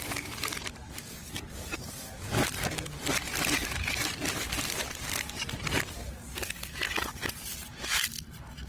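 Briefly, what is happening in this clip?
3D puzzle pieces being handled, separated and fitted together by hand: an uneven rustling with many scattered sharp clicks and snaps.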